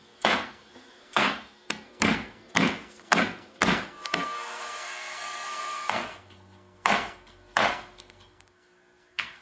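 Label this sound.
mallet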